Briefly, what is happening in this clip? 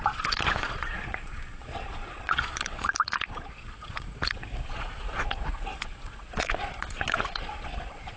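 Pool water sloshing and splashing against a camera in a waterproof housing as dogs paddle and wade beside it, with irregular sharp knocks and splashes.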